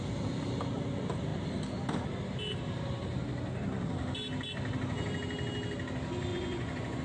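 Kobelco excavator running steadily while knocking down a concrete arch, with a few sharp knocks and several short vehicle-horn toots in the middle.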